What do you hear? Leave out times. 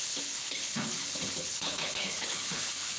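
Chicken, noodles and vegetables sizzling in a hot wok while a metal ladle stirs and tosses them.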